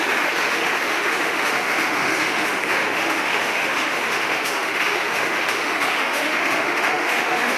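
Audience applauding: many people clapping steadily and without a break.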